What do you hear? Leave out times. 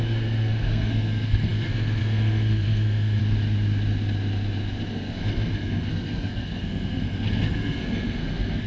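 Spec Racer Ford Gen3's four-cylinder engine running steadily at moderate revs, with an even, unchanging note.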